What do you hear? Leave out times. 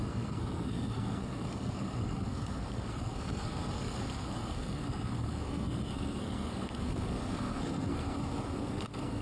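Steady traffic and road noise from a bicycle riding through city traffic, picked up by a handlebar-mounted action camera.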